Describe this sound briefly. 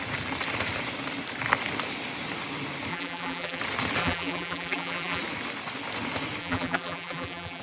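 Mountain bike riding down a dry dirt trail: tyres crunching over dirt and gravel and the bike rattling over bumps.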